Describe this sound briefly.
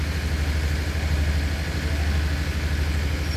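Diesel engine of a standing passenger train idling: a steady low hum with a slow, even throb.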